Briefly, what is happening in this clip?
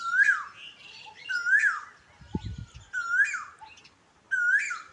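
A bird chirping over and over.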